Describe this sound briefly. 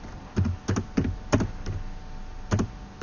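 Computer keyboard being typed on: a run of separate, unevenly spaced keystrokes as a word is typed out letter by letter.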